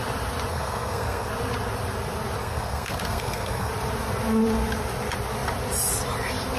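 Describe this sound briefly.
Honey bees buzzing steadily around comb being handled during a colony removal, with a few light clicks scattered through.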